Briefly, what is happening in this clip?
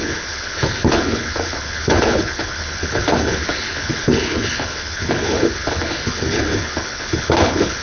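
A wooden spoon stirs a thick sesame-and-hazelnut paste in a metal pot, scraping in an irregular rhythm with occasional sharp knocks against the pot, several of them louder. A steady hiss runs underneath.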